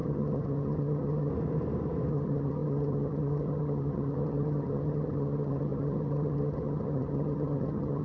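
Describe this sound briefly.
Steady low drone of an Airbus A320 in flight, its CFM56-5A engines and the airflow heard inside the cabin from a seat over the wing, with a faint steady whine.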